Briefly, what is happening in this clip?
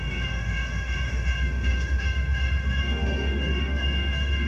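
CSX SD70MAC diesel-electric locomotive approaching at the head of a freight train: a low engine rumble that grows slowly louder. A steady high-pitched ringing tone sits over it.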